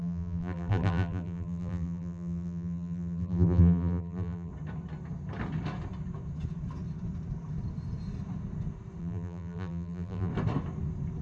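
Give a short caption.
Tata Hitachi hydraulic excavator's diesel engine running steadily while its bucket digs and shoves broken rock, with irregular knocks and clatter of stones and bucket on rock.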